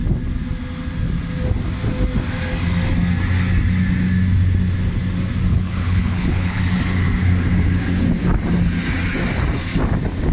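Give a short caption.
ScotRail Class 170 Turbostar diesel multiple unit running past along the platform, its underfloor diesel engines giving a steady drone over the rumble of the wheels. The engine note is loudest as the carriages go by.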